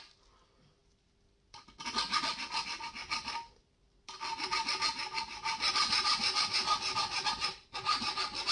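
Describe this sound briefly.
Scattered metal knocks and clatter as a steel rebar is set in a bench vise.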